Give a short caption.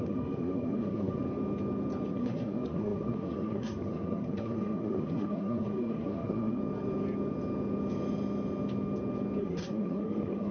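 Embraer E190's GE CF34 turbofan engines idling, heard inside the cabin from a seat over the wing: a steady hum with a constant whine on top. A few faint ticks sound now and then.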